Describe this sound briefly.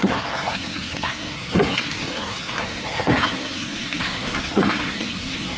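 Oars of a rowed boat working through calm water in a steady rhythm.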